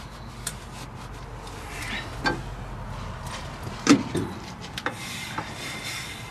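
Scattered metal clicks and knocks from working on a drum brake fitted with new shoes, with a few brief scrapes. The loudest knock comes about halfway through.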